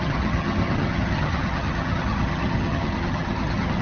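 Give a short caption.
A Scania P124 truck's 12-litre straight-six diesel runs steadily with a strong low hum while the hydraulic tipper raises the dump body.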